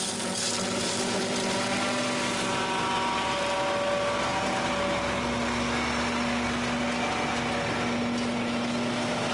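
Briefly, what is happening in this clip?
Self-propelled forage harvester chopping standing corn for silage and blowing it into a truck alongside: a loud, steady machine drone with several held tones.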